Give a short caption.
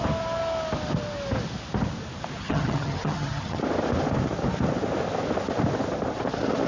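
Japanese aerial fireworks shells bursting with sharp, irregular bangs.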